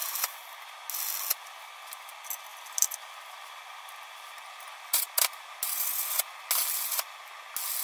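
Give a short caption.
Stick arc welder laying short tack welds on steel tubing.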